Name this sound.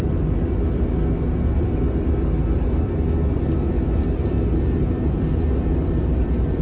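airliner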